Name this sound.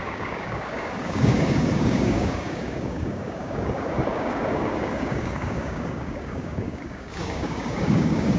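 sea waves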